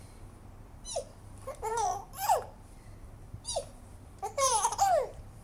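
Young baby laughing in short bursts of high-pitched giggles and squeals, each a second or so apart, with the longest run of laughter about four and a half seconds in.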